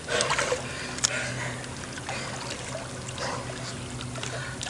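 Pool water lapping and trickling around a swimmer standing at the edge of the pool, with small splashes as he moves.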